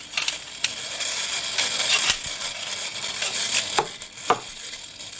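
Slot cars racing around a toy track: the steady buzzing rush of their small electric motors and wheels on the track, swelling and fading as they pass, with two short clicks a little past three and a half seconds in.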